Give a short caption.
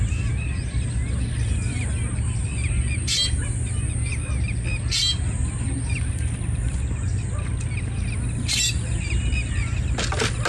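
Outdoor ambience: a steady low rumble with small birds chirping faintly.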